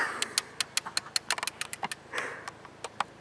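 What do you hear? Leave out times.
A person's sharp sniffing breath.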